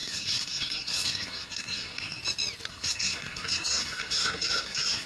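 Birds calling: many short, high, repeated calls, coming thick and fast in the second half.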